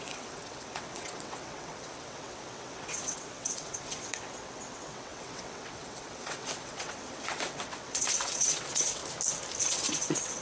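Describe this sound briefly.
Cats batting at, biting and chasing a ribbon wand toy on a bamboo floor mat: scattered light taps, clicks and rustles of paws and toy.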